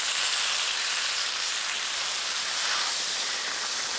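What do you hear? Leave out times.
Water poured into a steel wok of raw pork ribs and vegetables: a steady splashing hiss that deepens as the wok fills. In the later part a lower rumble with scattered clicks and taps.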